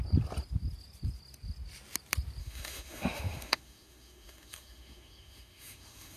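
A knife digging into field soil: low rumbling thumps for the first couple of seconds, then a few sharp clicks. Crickets chirp steadily underneath.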